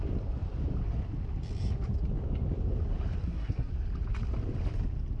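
Steady wind buffeting the microphone over choppy water around a small boat, with a brief hiss about one and a half seconds in.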